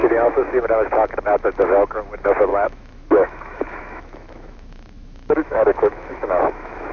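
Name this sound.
radio voices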